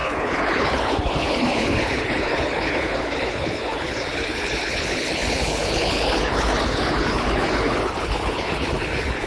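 Wind rushing over the microphone, with the distant steady whine of an Airbus A380's jet engines at taxi power beneath it.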